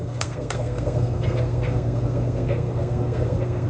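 Two light clicks, then soft scraping and tapping as a fork scoops pesto from a plastic container onto a plate of zucchini noodles, over a steady low hum.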